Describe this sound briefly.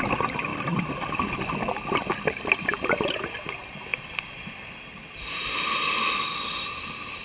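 A scuba diver's regulator breathing underwater.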